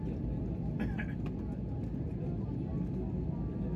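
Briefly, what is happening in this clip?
Steady cabin noise inside a taxiing airliner: a constant rumble of the idling engines and the rolling aircraft, with passengers' voices in the background and a few brief clicks.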